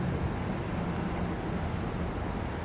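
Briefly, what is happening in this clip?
Twin turbofan engines of a 1978 Learjet 35A running at takeoff power through the takeoff and climb-out.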